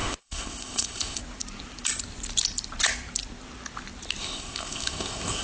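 A small child eating close to the microphone: wet chewing and lip-smacking clicks, with two louder smacks about one and a half and two and a half seconds in.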